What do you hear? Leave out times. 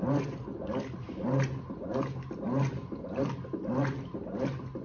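Electrolux Turbo AquaJet LTA15 direct-drive washing machine agitating a full load of sheets and towels in water.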